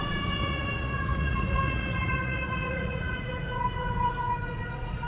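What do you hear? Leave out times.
A siren sounding one long steady tone that slowly sinks in pitch.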